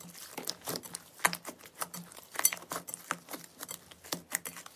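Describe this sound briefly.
Slime being worked: foam-bead slime squeezed by hand, a knife slicing through bead-covered slime, and fluffy slime kneaded and pulled apart.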